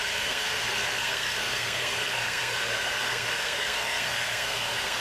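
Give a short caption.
Handheld hair dryer switching on and blowing steadily.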